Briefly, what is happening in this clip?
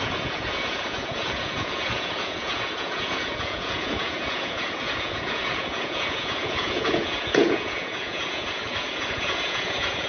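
A steady rattling, rumbling noise with a faint high ring runs throughout, with a small child's short vocal sounds a few times over it.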